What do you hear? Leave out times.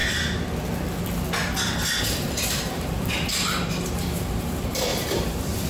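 Crisp fried chicken crunching and rustling as it is bitten and pulled apart with plastic-gloved hands, in a few short scattered bursts over a steady low hum.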